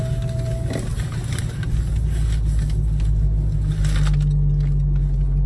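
Low steady hum of the car running, heard inside the cabin, growing a little louder about one and a half seconds in, with rustling of tissue paper and a cardboard box being handled.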